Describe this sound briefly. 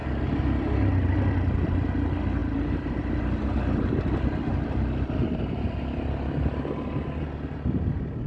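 Car engine and road noise of a car being driven, a steady low rumble.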